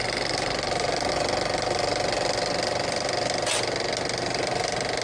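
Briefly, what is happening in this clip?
Cine film projector running, a steady fast mechanical clatter.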